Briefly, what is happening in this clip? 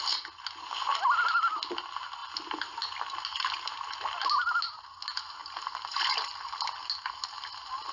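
Common loons giving short, quavering tremolo calls, about half a dozen spread through, with splashing from wings and feet beating the water. The tremolo is the loon's agitation call, given here during a face-off wing-spreading display.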